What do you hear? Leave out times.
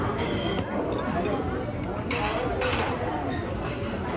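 Steady restaurant chatter from other diners.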